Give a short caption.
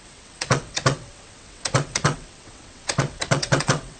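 Teletype Model 43 dot-matrix teleprinter typing and printing.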